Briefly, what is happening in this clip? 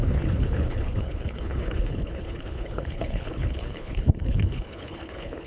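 Wind buffeting a GoPro HD's microphone on a mountain bike descending a gravel track, mixed with tyres crunching over the stones and the bike rattling over bumps.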